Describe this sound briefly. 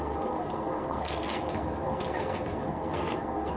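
Close-miked chewing of a mouthful of burger.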